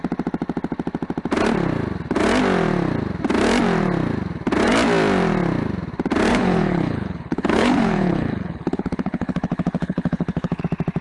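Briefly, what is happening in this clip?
A 2022 CFMoto 300SS's single-cylinder engine, breathing through a Yoshimura GP-Force exhaust with its sound baffle removed, starts up. It is revved in two bursts of quick throttle blips, each blip dropping straight back, and idles steadily between and after the bursts.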